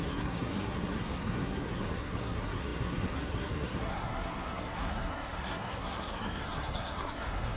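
Steady wind rush and buffeting on the microphone, with a small bird's rapid high trill near the start and again about two-thirds of the way in.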